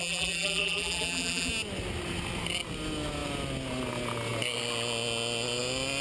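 IAME KF2 125cc two-stroke kart engine heard onboard: revs climb under full throttle, the driver lifts off about one and a half seconds in and the pitch falls steadily through the corner, then he is back on the throttle about four and a half seconds in and the revs climb again.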